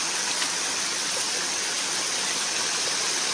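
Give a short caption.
Water of a small rocky stream cascade running steadily over the rocks.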